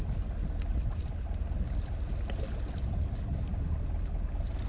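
Steady low rumble aboard a small wooden fishing boat at sea, with wind on the microphone.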